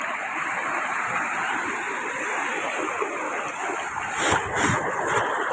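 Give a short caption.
Shallow stream running over rocks: a steady rush and babble of water.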